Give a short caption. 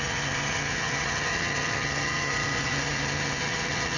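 Steady electric motor hum and whine from a home-built Gérard Morin pump rig and the fan it is running.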